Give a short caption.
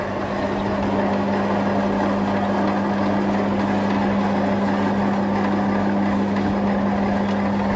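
Maksindo MKS-350 electric noodle-cutting machine running, its motor and gear drive giving a strong steady hum, while a sheet of dough passes through the cutting rollers into 2 mm noodles.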